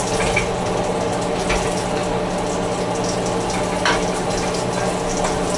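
Small banana pancakes frying in a skillet with a steady low sizzle, as a spatula scrapes and taps against the pan a few times while flipping them, the sharpest tap about four seconds in. A steady low hum runs underneath.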